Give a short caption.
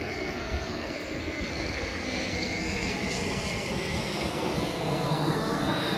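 Fixed-wing aircraft flying over.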